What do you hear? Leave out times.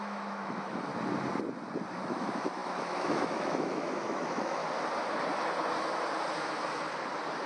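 Lorries passing one after another on a road.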